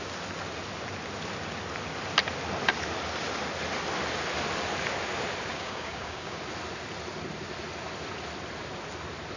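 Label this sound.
ocean waves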